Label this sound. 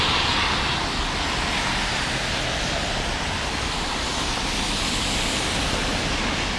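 traffic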